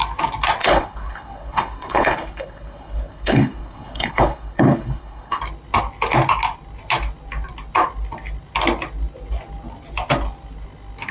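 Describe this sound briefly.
Knitting needles clicking against each other in irregular little clusters while stitches of a neckline border are worked.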